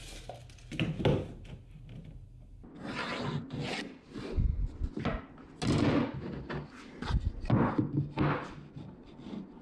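Pencil scratching marks onto plywood, then wood pieces and a plastic speed square sliding and rubbing across a plywood workbench in repeated strokes, with a couple of dull knocks as pieces are set down.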